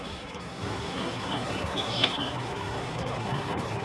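A few short, high bird chirps, clustered about two seconds in and again at the end, over a steady low outdoor rushing noise that grows slightly about a second in.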